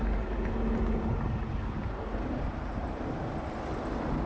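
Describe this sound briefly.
City road traffic heard from a bicycle.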